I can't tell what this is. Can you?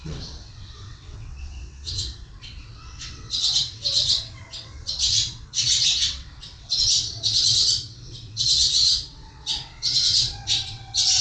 Soundscapes > Nature
A large group of common swallows (hiruma rustica) at a farm in Apeldoorn, Netherlands.
rustica, hiruma, Swallows